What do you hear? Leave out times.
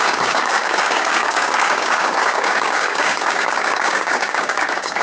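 Audience applauding.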